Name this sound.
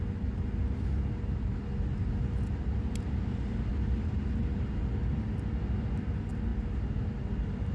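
rumble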